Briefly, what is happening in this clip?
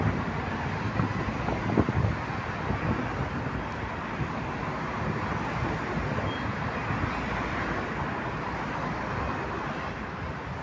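Steady city street traffic noise: the continuous hum of cars and other road vehicles passing, with a couple of brief clicks.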